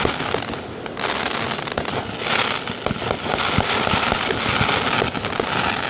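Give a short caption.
Fireworks going off.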